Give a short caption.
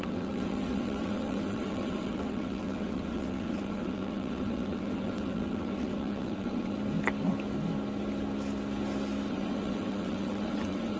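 A motor-driven machine hum.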